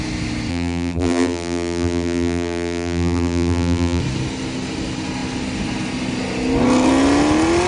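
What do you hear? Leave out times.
Performance car engines running side by side at speed.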